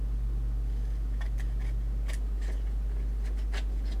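A few short, crisp clicks and snips of paper and small craft tools being handled, scattered through the middle, over a steady low electrical hum.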